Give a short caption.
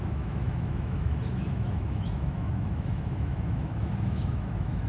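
Steady low background rumble.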